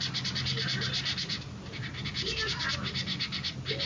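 Felt-tip marker scribbling quickly back and forth on paper, about ten strokes a second. It comes in two runs with a short pause between them and a brief third run near the end, and it is faint.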